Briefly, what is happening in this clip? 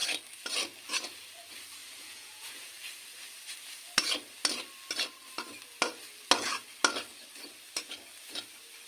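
Steel spatula scraping and knocking against an iron kadhai in quick, irregular strokes as shredded vegetables are stir-fried, over a frying sizzle that fades.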